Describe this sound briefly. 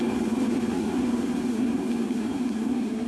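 Fire engine's engine running steadily, a low even hum with a fast pulse, fading out slowly.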